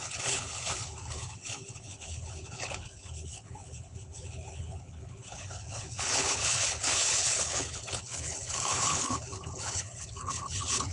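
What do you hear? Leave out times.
Close-up eating sounds from pizza being eaten: chewing and wet mouth noises, with fingers handling the food and a paper napkin. Small clicks run throughout, with a few louder noisy stretches.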